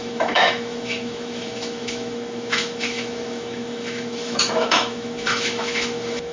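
Light clinks and knocks of dishes and cutlery, scattered irregularly, the loudest about half a second in, over a steady faint hum.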